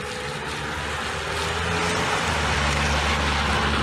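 Ford Transit Connect van driving past on a wet road: hiss of tyres on the wet pavement over a low engine hum, growing louder as it comes close and loudest near the end.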